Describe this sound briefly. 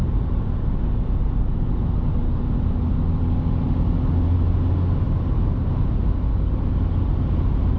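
Citroen C3 Picasso's 1.6 HDi four-cylinder turbodiesel running steadily under way, with tyre and road noise.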